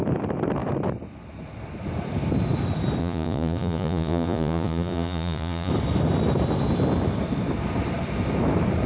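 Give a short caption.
Wind buffeting the microphone in gusts over a steady machinery drone carrying a few faint steady tones.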